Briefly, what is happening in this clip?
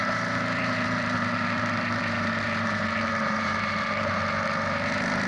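BMW R nineT's air-cooled boxer twin engine running steadily at road speed, its pitch sagging and picking up again a couple of times with the throttle, over a steady rush of wind and road noise.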